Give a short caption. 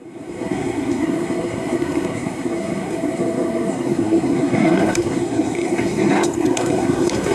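Road and engine noise of cars driving, heard from inside the cabin on dashcams.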